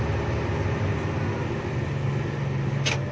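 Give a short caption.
Diesel bus engine heard from inside the cabin while driving, its note rising and falling as speed changes.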